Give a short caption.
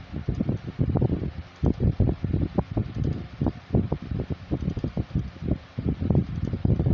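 Air from a fan buffeting the phone's microphone, an uneven low rumble that swells and drops in quick gusts.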